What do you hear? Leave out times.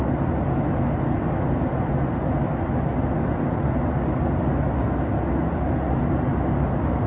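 Steady cabin noise inside a Boeing 737 MAX 8 in flight: the hum of its CFM LEAP-1B engines mixed with airflow noise, unchanging in level and pitch.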